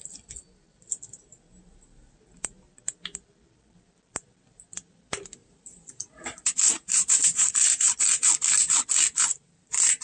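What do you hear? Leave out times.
Scattered faint clicks of a metal fork and spoon against a glass bowl.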